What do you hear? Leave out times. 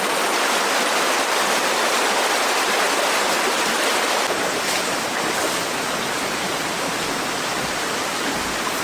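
Shallow rocky stream rushing steadily.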